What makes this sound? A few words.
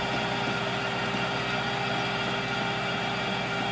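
pruning machine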